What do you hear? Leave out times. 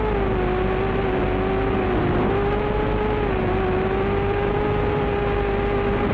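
FPV racing quadcopter's brushless motors whining loud and close, the pitch wavering up and down with throttle.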